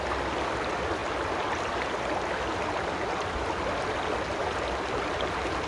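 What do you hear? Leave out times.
Creek water running, a steady, even rush.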